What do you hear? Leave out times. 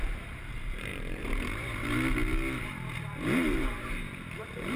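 Motocross bike engine heard from on board, revving up and down over and over as the rider works the throttle and gears around the track, with occasional sharp knocks.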